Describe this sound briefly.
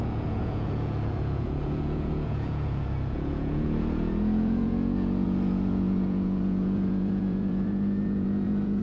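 CFMOTO 450 ATV's single-cylinder engine running under way.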